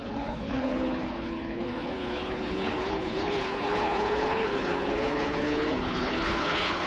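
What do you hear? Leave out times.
A pack of dwarf race cars with motorcycle engines lapping a dirt oval at race speed. Several engines overlap, their pitch wavering as they rev up and lift off through the turns.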